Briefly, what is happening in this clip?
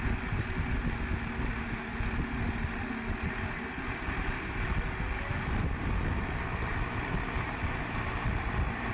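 Two diesel tractor engines, a Mahindra 275 and a Massey Ferguson, running hard and steady under heavy load in a tug of war, their rear tyres spinning and throwing dirt.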